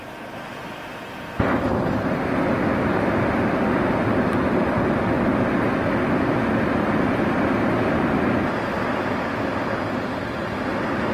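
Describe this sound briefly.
Heat gun blowing hot air into the glowing, charred hollow of a log to burn out a bowl.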